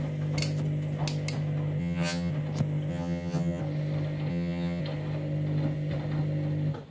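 Front-loading washing machine drum turning through the end of its main wash: a steady motor hum with clothes tumbling in the water and several sharp clicks of items knocking the drum. The hum and tumbling cut off suddenly near the end as the drum stops at the end of the main wash.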